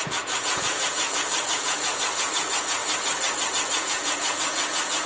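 Van Norman boring bar running with its cutter taking a cut in the cast-iron cylinder wall of a Willys L-head engine. It makes a steady machine sound with a high whine and a fast, even pulsing, a sound the machinist says is pretty good, meaning the tool is getting a true cut.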